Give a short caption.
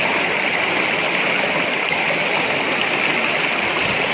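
Shallow rocky stream running over stones and small cascades.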